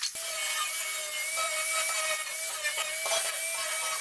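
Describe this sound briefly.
Angle grinder with a flap disc grinding the edge of a steel plate: a steady whine over a loud grinding hiss.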